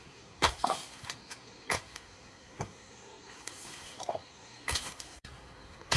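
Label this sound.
knocks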